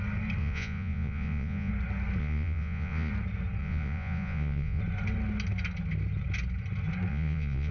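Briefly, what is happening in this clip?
Citroën Saxo VTS rally car's 1.6-litre 16-valve four-cylinder engine heard from inside the cabin, driven hard on a stage: the engine note climbs and drops again and again through gear changes and lifts, with frequent sharp knocks and clatter over the top.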